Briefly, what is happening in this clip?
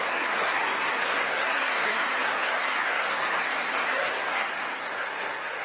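A large seated audience applauding.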